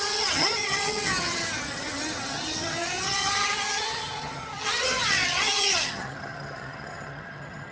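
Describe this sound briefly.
Traxxas Revo 3.3 RC truck's two-stroke nitro engine revving up and down in a high, wavering whine as the truck is driven over dirt jumps.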